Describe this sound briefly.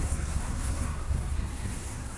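A blackboard duster rubbed back and forth over a chalkboard, erasing chalk writing: a continuous scratchy swishing over a steady low hum in the room.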